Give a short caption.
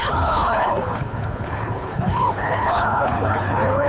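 High-pitched shouting voices on a soccer field.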